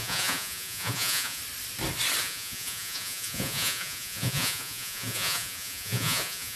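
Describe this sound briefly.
A knife cutting eggplant into cubes on a plastic cutting board.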